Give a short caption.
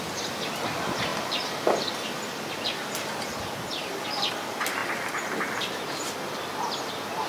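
Outdoor ambience with a steady background hiss and frequent short, high bird chirps scattered throughout.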